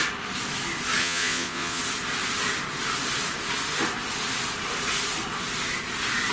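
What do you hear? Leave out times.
Mop swished back and forth across a wet tiled floor in repeated strokes.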